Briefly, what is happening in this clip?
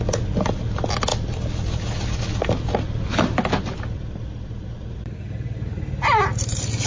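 A car tyre rolling slowly over brittle objects and crushing them: many sharp cracks, snaps and crackles, with the car's engine running low underneath.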